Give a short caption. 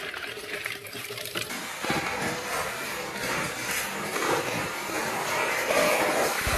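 Twin-shaft shredder grinding full plastic soda bottles, with crunching and cracking plastic as the bottles burst and the fizzy drink gushes and sprays out.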